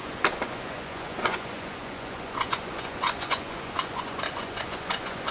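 Scattered light clicks and taps of metal hand tools and a small metal pump part being handled: a couple of single clicks, then a cluster of irregular ticks in the second half.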